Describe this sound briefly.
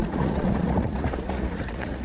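Mountain bike being ridden down a dirt trail: tyres rolling over the ground and the bike rattling, with sharper knocks over bumps.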